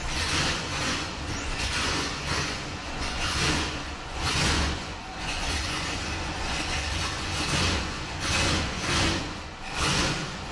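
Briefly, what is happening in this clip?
532-cubic-inch big-block V8 in a lifted Ford mud truck running cold.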